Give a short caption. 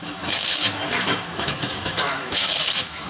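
Stick (arc) welding.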